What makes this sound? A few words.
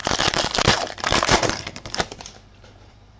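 card pack wrapper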